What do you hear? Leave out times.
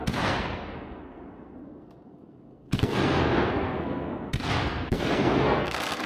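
4-inch canister shells fired one after another from a chain-fused rack of HDPE mortars, booming as they lift and break overhead.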